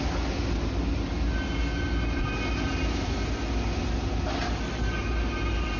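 Steady low rumble of running factory machinery, with faint steady whines above it and a short knock about halfway through.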